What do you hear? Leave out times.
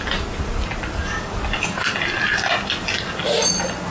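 Cats eating dry kibble: irregular crunches and clicks as the pellets are chewed.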